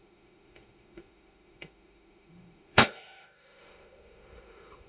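A single shot from a Hatsan Hercules 6.35 mm (.25) PCP air rifle about three seconds in: a sharp crack followed by a short metallic ringing.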